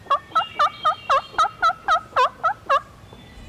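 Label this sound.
turkey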